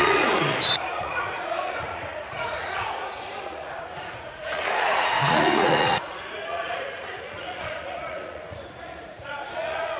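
Basketball dribbled on a hardwood gym floor during play, with voices calling out in the echoing hall, loudest at the start and again about four and a half to five and a half seconds in.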